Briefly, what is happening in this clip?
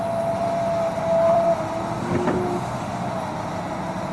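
Liebherr R 926 crawler excavator working: its diesel engine runs under load with a hydraulic whine that rises and falls as the boom, arm and swing move. A few metal clanks come as the bucket digs and dumps earth into a dump truck.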